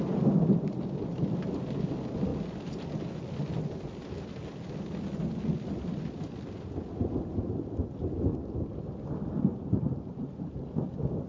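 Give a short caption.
Thunder rumbling with rain.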